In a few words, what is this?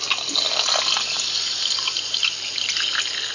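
water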